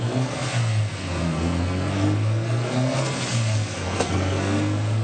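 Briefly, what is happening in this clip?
Turbocharged 2006 Subaru STi flat-four (GT4088R twin-scroll turbo) running on a chassis dyno. The revs are blipped up and down several times.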